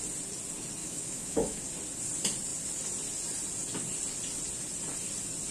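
Flour-coated stuffed sardines frying in a pan of hot oil, a steady sizzle, with a few short clicks of metal tongs against the pan and fish.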